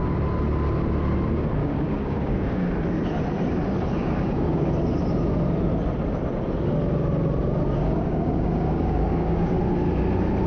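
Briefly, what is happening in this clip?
Go-kart engine running under throttle.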